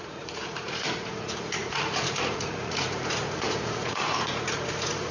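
Plastic clicks and taps as the snap-on lid of a motion detector is worked onto its base, several irregular clicks with the loudest about four seconds in, over a faint steady hum.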